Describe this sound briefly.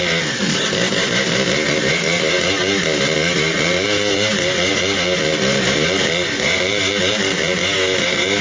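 Petrol chainsaw running under load as it cuts into a large log, its engine pitch wavering up and down as the chain bites.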